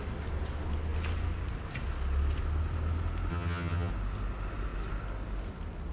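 Wind buffeting an action camera's microphone: an uneven low rumble that swells about two and a half seconds in, over a faint outdoor hiss.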